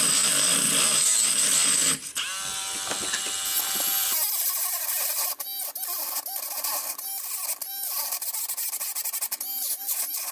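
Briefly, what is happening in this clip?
Handheld rotary tool with a small cut-off disc grinding through a hard plastic housing: a loud, harsh, high-pitched cutting noise.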